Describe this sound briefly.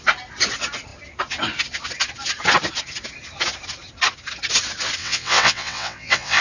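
Dry wooden firewood sticks knocking and clattering as they are set down on a dirt floor, with light rustling and scraping between the knocks.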